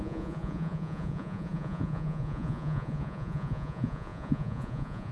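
Electric bike in motion: a steady low hum over a rumble, with wind on the microphone.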